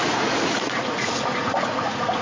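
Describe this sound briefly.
Liquid running and splashing, with a few sharp clicks.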